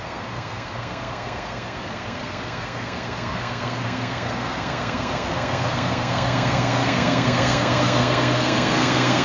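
PKP Intercity EP09 electric locomotive hauling a passenger train, approaching and passing close by, growing steadily louder. A steady hum with several held tones runs through it, with higher tones joining in the second half as it draws alongside.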